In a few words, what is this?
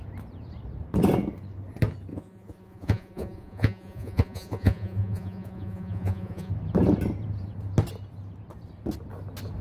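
basketball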